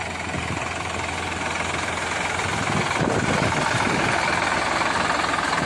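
Solis 4WD tractor's diesel engine running at low speed as the tractor drives a tight turn, getting louder and loudest from about halfway through as it passes close by.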